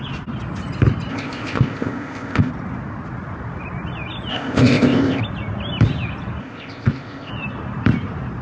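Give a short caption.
A basketball bouncing on a concrete driveway.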